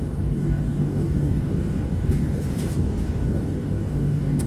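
Jet airliner engines heard from inside the cabin while taxiing: a steady low rumble with a steady hum that grows stronger near the end. A few faint clicks in the cabin about halfway through.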